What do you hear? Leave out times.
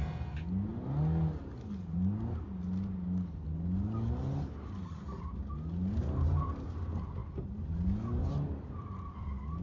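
BMW engine heard from inside the cabin, revving up through the gears, its pitch climbing and dropping back with each shift.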